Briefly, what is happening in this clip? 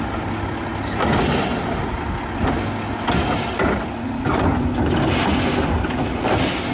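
Mack split-body garbage truck at work: the diesel engine runs and swells in level as the Labrie hydraulic side arm grabs, lifts and dumps a trash cart, with repeated sharp clanks and knocks from the arm and cart against the hopper. Two short high squeals come through over the top.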